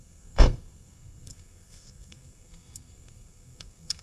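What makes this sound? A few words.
car door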